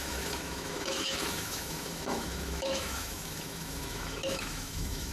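Steel ladle stirring chicken and masala in a pressure cooker pot, with several sharp scrapes and knocks of the ladle against the pot, the loudest about two and a half seconds in, over a faint sizzle of frying.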